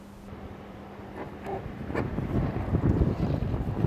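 Wind buffeting the microphone outdoors: a gusty low rumble that builds from about one and a half seconds in, with a single click about two seconds in. The first moments are quiet.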